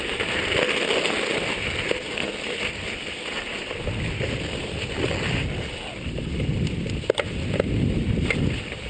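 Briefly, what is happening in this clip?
Mountain bike riding over a gravel and wet-snow track: tyre noise and the bike rattling over the bumps.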